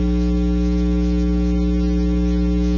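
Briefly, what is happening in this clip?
Steady electrical mains hum: a low, unchanging buzz made of several fixed tones, with nothing else over it.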